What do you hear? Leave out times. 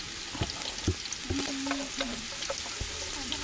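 Sliced onions frying in oil in a metal pot, sizzling, while a metal spoon stirs and scrapes against the pot with many sharp clanks.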